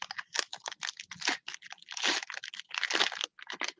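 Foil-and-plastic wrapper of a Panini Mosaic football-card pack being torn open and crinkled between the fingers: an irregular run of crackles.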